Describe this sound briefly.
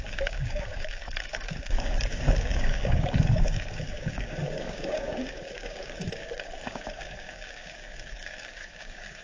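Underwater sound through a waterproof action camera's microphone while freediving: a constant crackle of tiny clicks over a muffled hiss.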